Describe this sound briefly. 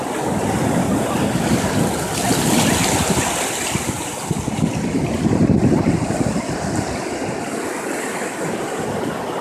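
Ocean surf washing in over a lava-rock beach.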